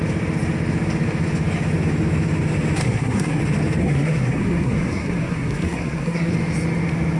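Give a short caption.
Diesel passenger train running, heard from inside the carriage.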